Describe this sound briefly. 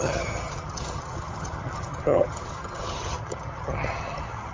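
Handling noises at an open wooden beehive: soft rustling as a plastic-wrapped fondant feed pack is lifted out.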